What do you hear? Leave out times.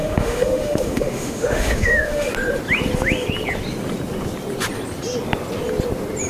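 A dove cooing over and over in short phrases of two or three rounded notes, with small birds chirping now and then and a few light clicks.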